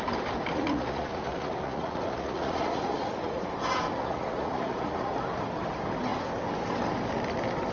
stansted airport, baggage claim
baggage belt noise.
recorded july 18, 2008.